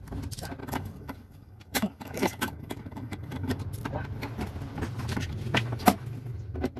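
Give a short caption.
Hand screwdriver backing screws out of a gasless MIG welder's sheet-metal casing: scattered light metallic clicks and ticks as the driver bites and turns and the loosened screws come free.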